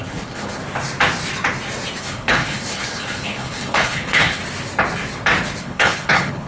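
A series of short scrapes and taps, a few spread out at first, then coming faster, about three a second, over the last few seconds.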